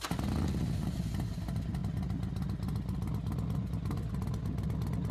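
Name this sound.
motorcycle engine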